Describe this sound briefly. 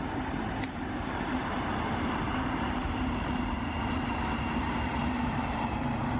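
A freight train passing.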